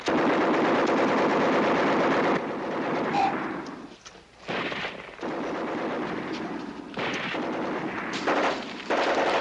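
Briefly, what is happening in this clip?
Battle-scene gunfire: long bursts of rapid machine-gun fire mixed with rifle shots, broken by short lulls.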